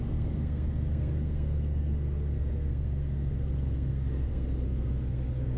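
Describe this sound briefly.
Kenworth W900 semi truck's diesel engine and road noise heard from inside the cab while driving: a steady low drone.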